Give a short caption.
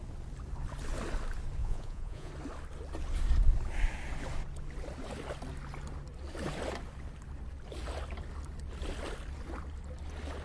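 Wind rumbling on the microphone at a riverbank, with water lapping and a run of small knocks and rustles.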